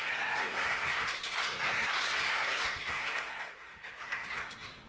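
Audience applauding, a dense patter of many hands clapping that dies away over the last two seconds.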